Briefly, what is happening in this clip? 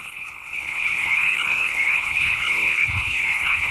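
A noisy chorus of many frogs calling together in a dense, unbroken high-pitched din.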